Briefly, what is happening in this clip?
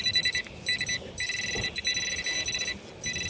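Handheld metal-detecting pinpointer sounding off: a short tone right after it is switched on.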